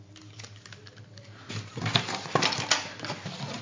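Cardboard sheet rustling and scraping as it is handled and lifted off a steel welding table, with a quick run of small clicks and knocks starting a little under two seconds in.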